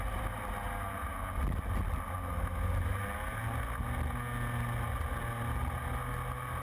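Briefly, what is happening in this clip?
Rotax Minimax kart's two-stroke engine heard onboard at racing speed.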